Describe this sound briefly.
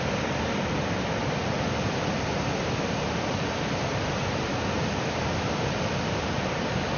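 Manido Falls, a broad cascade pouring over stepped rock ledges: the steady rush of falling water, unchanging throughout.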